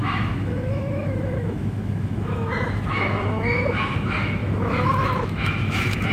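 Calico cat meowing several times, short rising-and-falling calls, over a steady low hum.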